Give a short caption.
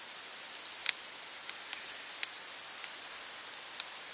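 Fledgling songbirds begging for food with thin, high call notes.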